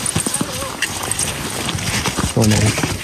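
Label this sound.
voice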